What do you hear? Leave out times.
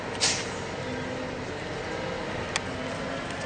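Concrete mixer trucks' diesel engines running at low speed, slowly growing louder as the trucks approach.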